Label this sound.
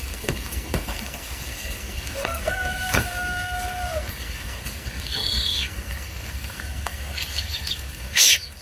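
chicken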